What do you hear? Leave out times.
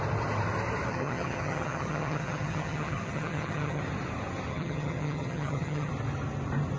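Case CX330 crawler excavator's diesel engine running steadily under hydraulic load as the machine works its boom, arm and bucket and slews. The note swells a little now and then with the movements.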